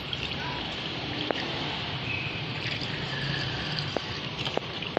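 Water trickling and dripping, with a few light clicks.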